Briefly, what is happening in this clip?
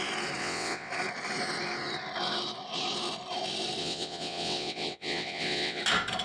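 Hollowing tool cutting the inside of a cherry burl vase turning on a wood lathe: a steady, rough scraping of steel on spinning wood, broken off briefly a few times.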